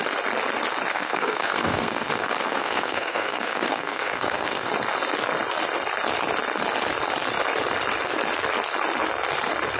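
Steady hiss of falling rain with faint scattered drop ticks, even throughout with no rhythm.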